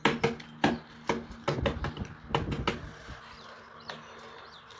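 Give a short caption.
Hard-boiled egg being cracked against the tabletop.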